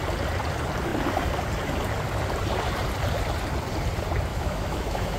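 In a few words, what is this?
floodwater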